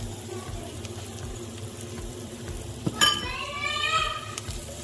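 Chopped vegetables sizzling in butter in a steel pot while flour is stirred in with a spoon, with a sharp clink of the spoon against the pot a little after three seconds in.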